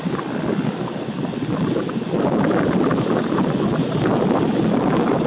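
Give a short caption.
Wind buffeting the microphone as a rough, fluctuating rush, over the steady noise of a Boeing 737-800's CFM56-7B jet engines at taxi idle.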